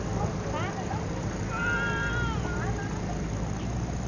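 A young child's high-pitched voice: a short rising call just under a second in, then a held, arching cry or squeal for about a second around the middle.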